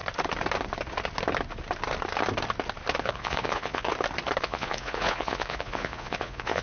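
Rain falling on a surface: a dense, irregular run of sharp drop taps.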